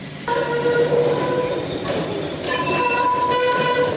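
A vintage electric tram's wheels squealing against the rails in two long, steady, high-pitched stretches. The first starts suddenly about half a second in; the second starts near three seconds in.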